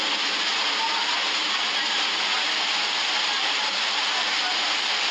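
Heavy rain pouring down and a lahar of muddy floodwater rushing along a road, heard together as one steady, even rush of water.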